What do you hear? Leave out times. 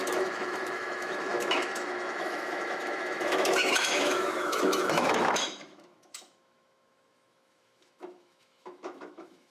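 Drill press running, its bit cutting into a locked boot-latch lock cylinder to drill the lock out.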